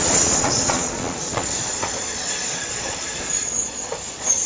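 Train wheels running on the rails: a steady rumble and hiss with a few sharp clacks over rail joints, and a faint high wheel squeal near the end.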